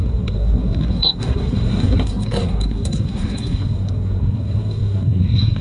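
Inside the cab of a 2019 Ford F-150 with a 3.5-litre EcoBoost V6, driving: a steady low engine and road hum, with light rattling clicks and one sharper click about a second in.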